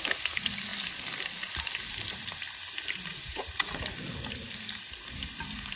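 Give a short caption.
Stuffed bulgur meatballs deep-frying in a pot of hot oil, a steady sizzle full of small crackles and pops.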